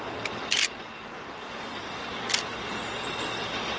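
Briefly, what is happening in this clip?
A steam locomotive hauling a train draws nearer, a steady rumble that grows a little louder.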